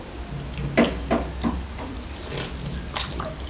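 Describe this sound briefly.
Close-miked chewing and wet mouth sounds of someone eating by hand, with small irregular smacks and clicks.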